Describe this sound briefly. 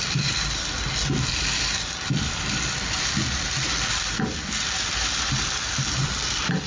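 Thin paratha batter sizzling steadily in an oiled non-stick frying pan.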